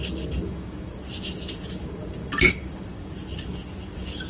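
Soft, faint scratching of a wet watercolour brush being worked over cold-press paper as water is laid on, with one sharp click about two and a half seconds in.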